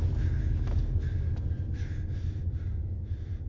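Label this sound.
choking man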